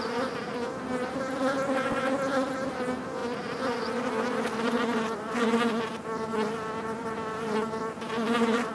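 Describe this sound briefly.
Flies buzzing in a loud, continuous, wavering drone.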